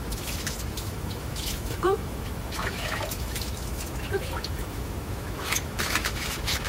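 Water dripping and splashing in short, scattered spatters, with a few brief faint squeaks, the loudest about two seconds in.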